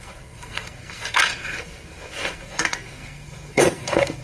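Scattered metal clinks and knocks from a removed turbocharger and its steel oil and coolant pipes being handled against the engine, the loudest about one and a half and three and a half seconds in, over a faint steady low hum.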